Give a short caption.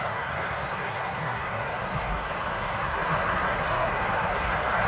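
Boeing 767-300 twin jet engines running at low power with a steady rush.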